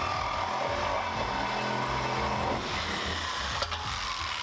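Angle grinder cutting through a bolt that spins in place and so cannot be unscrewed. It runs loud and steady, with its pitch dropping in the second half.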